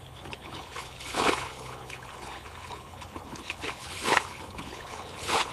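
Muddy water bailed out of a shallow ditch with a plastic bucket: three splashes as scoops of water are flung out, with slosh and trickle between.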